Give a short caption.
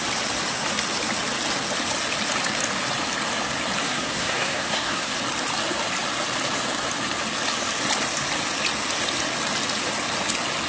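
River water rushing steadily over rocks, with a few sharp clicks now and then.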